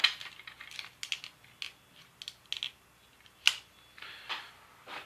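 Hard plastic toy lightsaber parts being handled and pulled apart: a string of irregular small clicks and knocks, the loudest right at the start and about three and a half seconds in.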